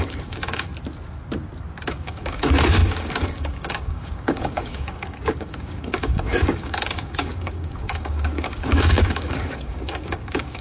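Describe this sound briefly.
Kawasaki KX450F's four-stroke single-cylinder engine being kick-started cold.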